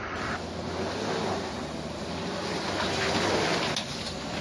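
Light truck and bus engines running on a steep, rough dirt incline, under a steady rush of wind noise on the microphone. The sound changes abruptly about half a second in and again near the end, where one clip cuts to the next.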